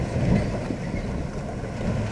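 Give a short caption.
Pickup truck engine revving up again and again as it drives through mud and standing water, with the tyres churning and splashing.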